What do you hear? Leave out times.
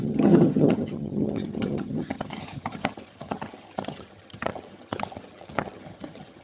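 A horse's hoofbeats on sand arena footing.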